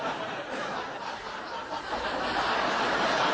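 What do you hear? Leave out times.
Studio audience laughing, a steady dense wash of laughter from many people.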